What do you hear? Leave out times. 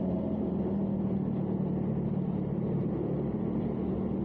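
A vehicle's engine and road noise, heard from inside while driving.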